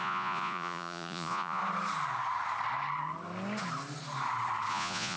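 Car engine revving, its pitch holding, dropping and climbing again, with loud tyre squeal in stretches as the car slides.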